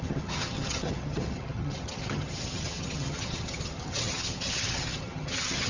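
Clear plastic bag crinkling as a laptop is handled and drawn out of its plastic sleeve, in several rustling bursts over the second half, the loudest near the end. A few light knocks come first as the laptop is lifted from its foam packing.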